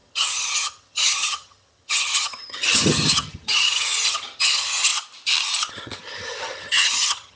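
Aerosol spray-paint can spraying gloss black paint onto a cast-iron intake manifold in about a dozen short hissing bursts, each under a second. A dull low knock comes about two and a half seconds in.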